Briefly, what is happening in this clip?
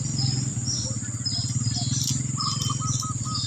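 Birds chirping in quick, repeated calls over a steady high-pitched drone.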